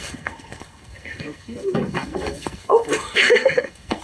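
A baby goat bleating in short calls, loudest in the second half.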